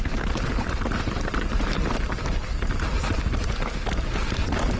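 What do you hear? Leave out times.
Mountain bike riding fast down a dirt trail: wind buffeting the action-camera microphone, with a continuous rush of tyres on dirt and many small clicks and rattles from the bike over bumps.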